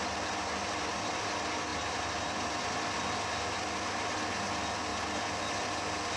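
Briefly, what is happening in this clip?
Metal lathe running steadily while turning an aluminium sheet spacer, a continuous machine whir with a gear whine.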